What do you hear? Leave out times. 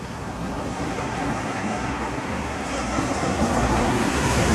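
Ocean surf washing up a sandy beach.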